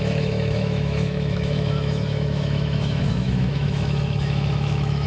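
A sports car's engine idling steadily.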